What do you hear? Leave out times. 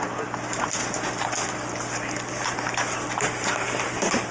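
Newfoundland puppies eating kibble from steel pans: scattered crunching and small clinks.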